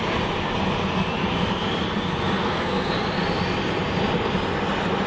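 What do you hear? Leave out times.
Bell 212 helicopter's twin Pratt & Whitney Canada PT6T turboshaft engines and rotor running on the ground during start-up: a steady noise with turbine whines rising slowly in pitch as the engines spool up.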